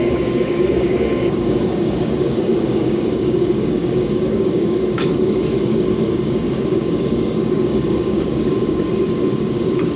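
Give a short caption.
Hand hammer striking a drift set in the eye of a red-hot steel hatchet head held in a vise, opening the eye.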